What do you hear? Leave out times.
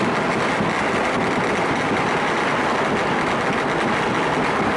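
Fireworks and firecrackers going off all across a city, far and near, merging into one steady, unbroken wash of crackling noise rather than separate bangs.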